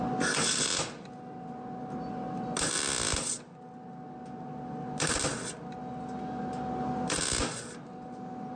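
Lincoln 110 MIG welder laying four short tack welds, each a crackling half-second burst of arc about two seconds apart, with a faint steady hum between them. The wire is not feeding through smoothly because of kinks in the line.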